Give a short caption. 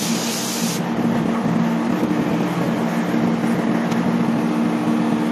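Heavy forging-press and manipulator machinery running with a steady low hum.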